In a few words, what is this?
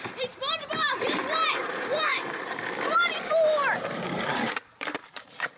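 skateboard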